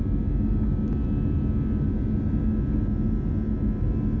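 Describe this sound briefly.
Airbus A320's jet engines at takeoff thrust, heard from inside the cabin over the wing.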